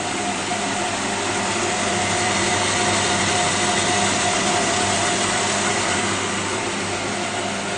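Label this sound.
machine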